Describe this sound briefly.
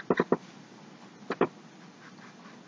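Small paintbrush tapping and dabbing against a stretched canvas in short strokes.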